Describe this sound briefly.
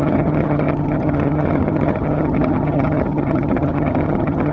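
Snowmobile engine running steadily while riding across snow. Its pitch shifts slightly a couple of times.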